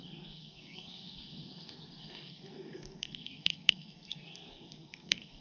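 Birds calling in arching, rise-and-fall phrases every few seconds over a low steady hum, with a few sharp clicks about three and a half and five seconds in from pliers working a hook free of a small fish.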